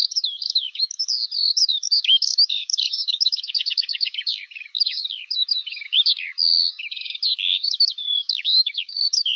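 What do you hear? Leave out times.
Eurasian skylark (Alauda arvensis) singing: a rapid, unbroken stream of high warbling and trilling notes that runs on without pauses.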